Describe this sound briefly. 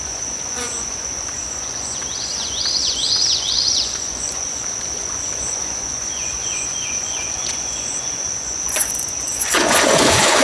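A steady high-pitched insect buzz.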